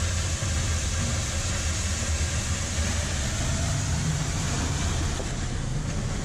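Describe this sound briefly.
Steady rushing roar of a waterfall with a deep, constant rumble underneath.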